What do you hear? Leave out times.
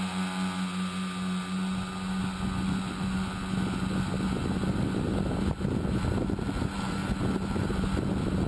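Tricopter's three 1000 kV brushless motors with 9047 propellers buzzing steadily in flight, heard from the GoPro on board.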